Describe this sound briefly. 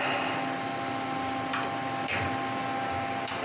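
Sharp clicks from a control panel's switches.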